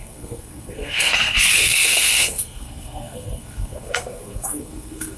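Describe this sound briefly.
A long hard draw on a squonk mod with a rebuildable dripping atomizer.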